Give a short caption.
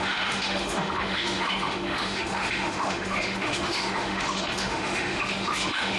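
Instant noodles being slurped and eaten with forks from ceramic plates: scattered wet slurps and small clicks of forks on plates, over a steady low hum.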